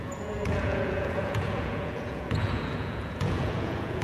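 A basketball bouncing on a hardwood court in a large hall, a few separate bounces about a second or two apart, with brief shoe squeaks.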